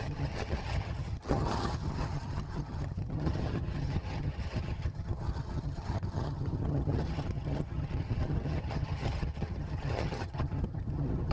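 Wind buffeting an action camera's microphone while snowboarding fast down a groomed slope, with the board's edges hissing and scraping on the hard man-made snow.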